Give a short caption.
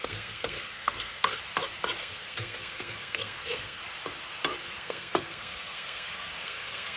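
Goat liver, fat and onions frying in a metal kadai: a steady sizzle, with a metal spatula scraping and clinking against the pan as it is stirred.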